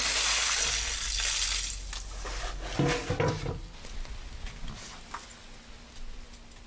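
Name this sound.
pouring water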